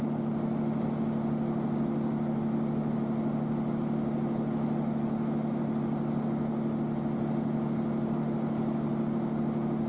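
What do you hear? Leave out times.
Diesel locomotive hauling a train of tank wagons approaches, its engine running with a steady, even drone.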